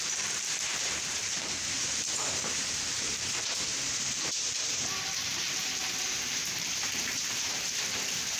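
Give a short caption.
Small hailstones mixed with rain pelting wet concrete ground: a steady, dense patter of countless tiny ticks.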